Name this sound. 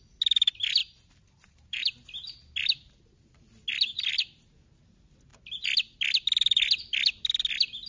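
tailorbird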